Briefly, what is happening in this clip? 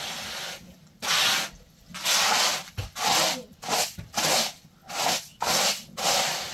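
A trowel scraping and smoothing cement in repeated strokes.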